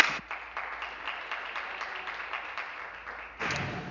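Scattered applause from members in a legislative chamber, a haze of many small claps, opening with one sharp click.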